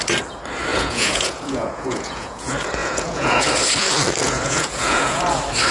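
Mostly quiet background, with a brief, faint murmur of a voice about three and a half seconds in.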